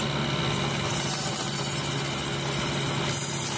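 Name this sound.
lathe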